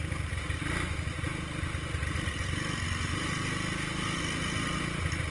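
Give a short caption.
All-terrain vehicle engine running steadily while riding along a dirt road, with rattling over the bumps and wind noise on the microphone.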